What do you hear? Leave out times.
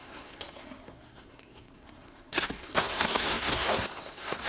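Packaging being crumpled and rustled by hand, in two long spells with quieter handling between, as newly unboxed glassware is unwrapped.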